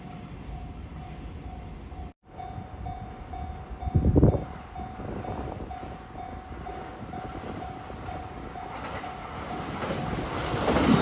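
Japanese level-crossing warning bell ringing in a steady run of repeated dings. From about nine and a half seconds in, an Ainokaze Toyama Railway 521 series electric train grows louder as it arrives and runs past close by, with a brief thump a little before the halfway point.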